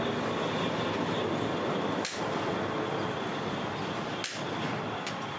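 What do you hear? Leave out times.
Hammers striking red-hot steel on a stake anvil as a knife blank is forged.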